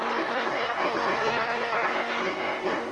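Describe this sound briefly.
Audience applauding, many hands clapping at once.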